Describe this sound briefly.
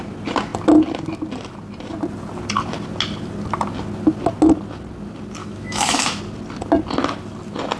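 Close-miked chewing of raw vegetables and rice.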